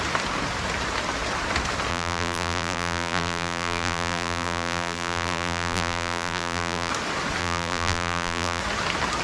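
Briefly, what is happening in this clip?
Steady rain falling, an even hiss throughout.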